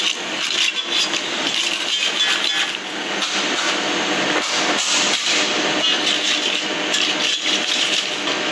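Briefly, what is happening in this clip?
Crab shells being crushed and stirred with a wooden utensil in a stainless steel saucepan.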